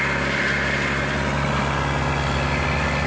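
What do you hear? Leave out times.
Lamtrac LTR6125 tracked forestry carrier's diesel engine running steadily under load, driving a Denis Cimaf 180D mulcher head, with a dense hiss from the mulcher over the engine's hum and a few brief surges and dips as it works through brush.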